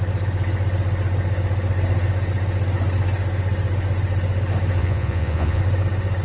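Semi truck's diesel engine running steadily, a constant low hum.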